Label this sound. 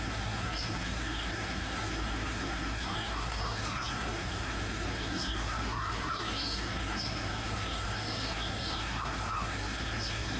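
cuckoo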